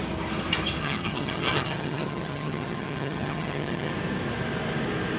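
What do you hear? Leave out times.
Excavator's diesel engine running steadily.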